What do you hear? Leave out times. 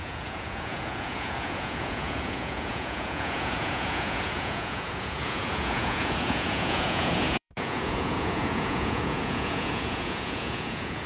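Sea surf breaking and washing up a sandy beach, with wind buffeting the microphone.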